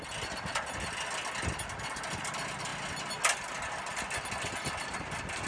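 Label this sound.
truck engine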